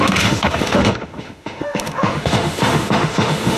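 A man's voice with a run of short knocks and clatter, irregularly spaced, with a brief lull about halfway through.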